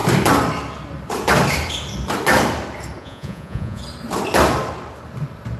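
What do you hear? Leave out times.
Squash rally.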